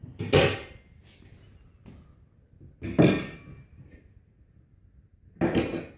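Three sharp knocks, about two and a half seconds apart, as the wooden puppy feeder and its bowls are handled.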